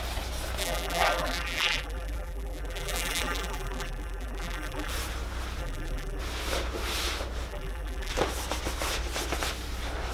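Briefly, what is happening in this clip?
Vinyl bow sleeve rustling and sliding as a longbow is handled and unwrapped.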